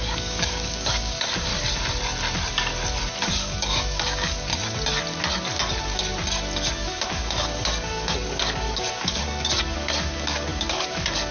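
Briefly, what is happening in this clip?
Oil sizzling in a metal wok while a metal spoon stirs and scrapes, with many sharp clicks against the pan.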